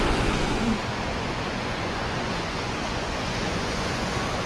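Surf washing onto the beach, a steady, even rush that eases a little after the first second.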